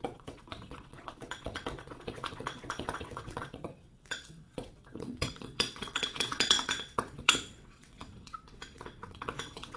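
A metal fork stirring thick cake batter in a glass mug: rapid, uneven scraping and clinking against the glass, with a few louder knocks about six and a half to seven and a half seconds in.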